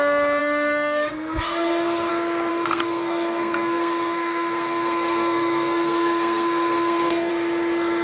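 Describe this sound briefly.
Table-mounted router with a tongue-cutting bit running at full speed, a steady high whine with a few light knocks from wood on the table.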